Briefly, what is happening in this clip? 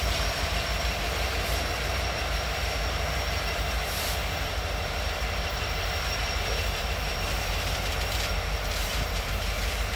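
Union Pacific and Norfolk Southern diesel-electric freight locomotives running steadily as they pass and pull away. Their engines give a continuous low rumble, mixed with the sound of train wheels rolling on the rails.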